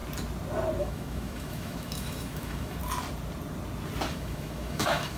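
A man chewing a mouthful of crispy fried hash brown, faint crunching with two short, sharper sounds near the end.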